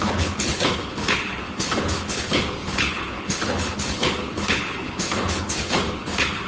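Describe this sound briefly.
Vertical stick-pack packaging machine running, its filler and sealing mechanism clacking in a fast, regular cycle over a steady machine hum.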